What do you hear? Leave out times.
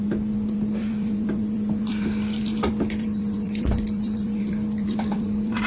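Scattered soft clicks and taps from a red fox moving about right next to the phone.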